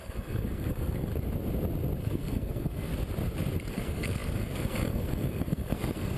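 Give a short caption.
Wind buffeting a helmet-mounted GoPro HD Hero's microphone as a skier runs downhill at speed.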